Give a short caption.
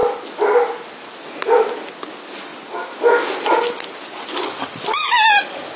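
German shorthaired pointer puppies barking in short yaps as they play.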